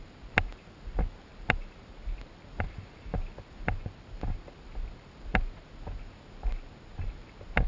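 Footsteps on a dry dirt hiking trail at a steady walking pace, a sharp tap with each step, a little under two steps a second.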